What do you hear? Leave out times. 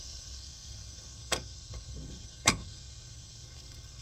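Steady insect buzz with about a dozen sharp clicks and knocks scattered through it as a frying pan is lifted and set back on a portable gas camp stove.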